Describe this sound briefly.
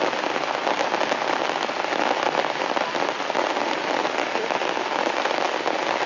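Heavy rain falling steadily on grass and leaves, a dense, even patter of drops.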